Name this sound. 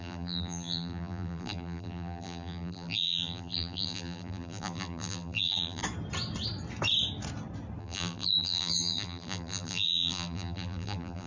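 great tit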